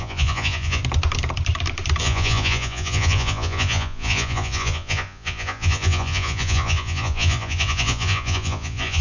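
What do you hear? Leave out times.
Fast, continuous typing on a mechanical keyboard with Gateron Black Ink V2 linear switches, SA-profile keycaps and an acrylic case.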